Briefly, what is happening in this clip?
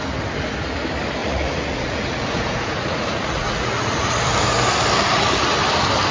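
Several Hornby OO gauge model trains running round the layout.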